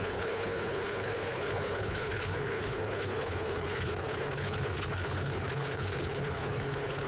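Rally car engine running hard under load, heard from inside the cabin, very loud, with tyre and gravel noise from the dirt road underneath. The engine note holds fairly steady, stepping up slightly about four and a half seconds in.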